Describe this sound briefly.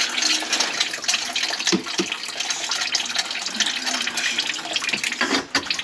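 Water pouring from the sink's drain tailpiece, with the P-trap off, into a plastic tub below.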